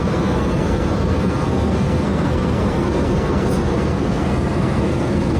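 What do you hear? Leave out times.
Steady cabin noise of a Boeing 787-8 Dreamliner in flight: an even, low rush of airflow and engine noise with a faint steady hum, unchanging throughout.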